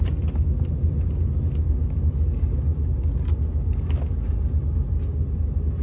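RV engine running at a steady low rumble, heard from inside the cab while the rig idles or creeps forward in a queue of vehicles.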